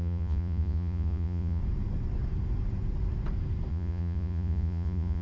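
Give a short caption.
Cabin noise inside a Boeing 777-300 airliner taxiing after landing: a steady low rumble of the idling jet engines and rolling landing gear, with a steady hum held at one pitch.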